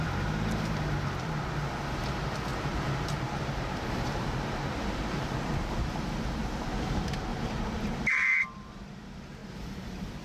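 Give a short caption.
Strong wind rushing over the microphone.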